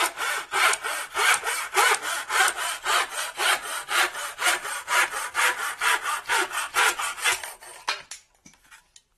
Sound effects > Other mechanisms, engines, machines
hand miter saw cutting trim
A thin kerf hand miter saw cutting wood trim. Minimal processing, hard limiter and normalization only. No NR, compression or EQ. #0:00 two takes cutting quarter round molding #0:10 one take cutting base board Recorded on Zoom F6 with AT2020 microphone.
hand-tools, Miter-saw, saw, woodshop, woodworking